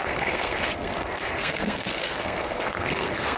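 Scattered crunches and small clicks of ice-crusted snow being broken off a car and handled.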